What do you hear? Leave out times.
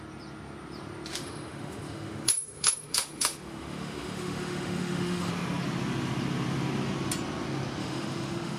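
Two quick runs of sharp, ringing metal taps, about five each.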